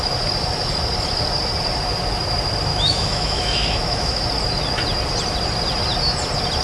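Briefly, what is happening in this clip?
Insects drone steadily on one high note, over a low rumbling background noise and a fainter lower steady hum.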